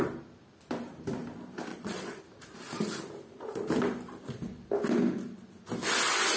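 Paperback study books handled and set down on a concrete floor: a series of soft taps and knocks as they are laid out, the loudest about four and a half seconds in. A longer scraping rustle follows, lasting about a second and a half.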